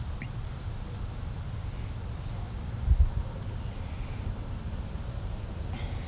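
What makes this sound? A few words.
insect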